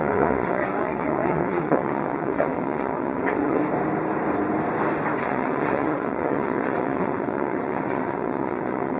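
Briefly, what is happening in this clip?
Cabin noise of a TTC Orion V city bus under way: steady engine and road noise with a constant hum.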